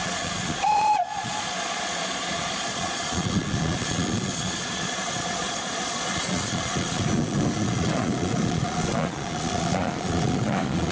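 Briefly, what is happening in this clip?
Two short steam-locomotive whistle blasts.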